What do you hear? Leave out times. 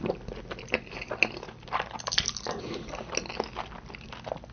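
Close-up eating sounds: wet chewing and smacking of black-bean instant noodles with chili tuna and fried egg, a steady patter of small mouth clicks.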